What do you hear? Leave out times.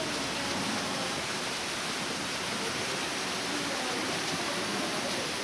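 Manai Falls, a waterfall dropping into a deep gorge pool, giving a steady, even rush of falling water.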